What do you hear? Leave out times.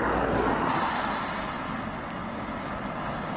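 A convoy of heavy lorries driving past one after another on a wet road.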